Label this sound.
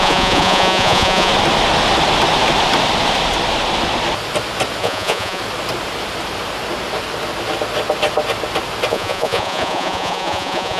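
chisel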